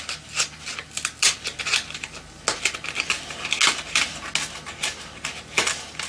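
Pre-die-cut cardstock pieces being pushed out of a 3D die-cut pad by hand: irregular crisp snaps and crackles as the punched edges break free, the loudest about one, three and a half and five and a half seconds in.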